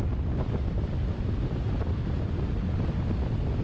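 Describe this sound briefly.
Steady tyre and wind noise of a car driving along an open road, strongest in the low range, with no engine note standing out.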